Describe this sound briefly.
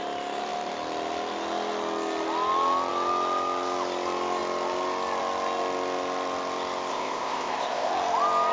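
Motorcycle engine held at high revs during a burnout, its rear tyre spinning on the pavement.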